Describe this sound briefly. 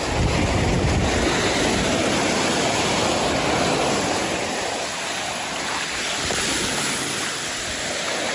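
Small waves breaking and washing up a sandy beach.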